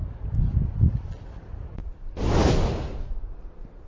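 Low wind rumble on the microphone with scattered handling noise, then one brief loud rustle a little past halfway, as a small clip-on wireless microphone is fastened to a jacket.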